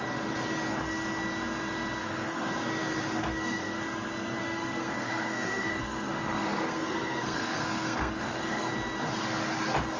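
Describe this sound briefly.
1991 Numatic Henry HVR200 vacuum cleaner running steadily, its floor tool pushed over carpet, with a steady hum and a thin high whine over the rush of air. The motor is still running well.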